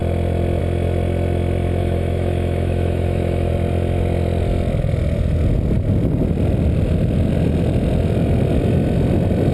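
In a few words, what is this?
scooter engine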